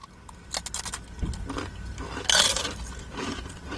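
Crisp Paqui ghost pepper tortilla chips crunching as they are bitten and chewed, in scattered crackles with one louder crunch about two and a half seconds in.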